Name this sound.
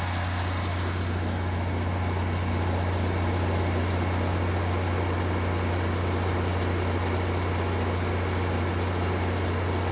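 train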